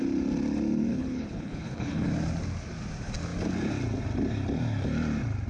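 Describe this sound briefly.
Enduro dirt bike engine heard from on board while riding a rough trail, its pitch rising and falling constantly with the throttle. There are several short drops where the throttle is rolled off before it pulls again.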